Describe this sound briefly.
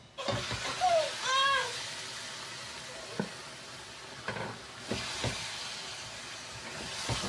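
Ground egusi frying in a pot, sizzling as steamed meat and fish are added and stirred in with a wooden spoon, which knocks against the pot again and again. The sizzle gradually quietens.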